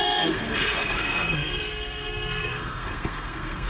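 Vehicle horn honking: a short, loud blast, then a longer, fainter honk about a second in, over steady road rumble inside a moving car.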